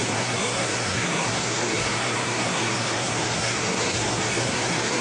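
Steady rushing noise of aquarium water circulation, with a faint low hum underneath.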